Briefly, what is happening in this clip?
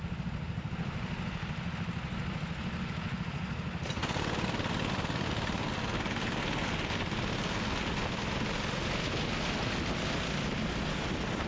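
Racing go-kart engines running hard from the driver's seat of a kart.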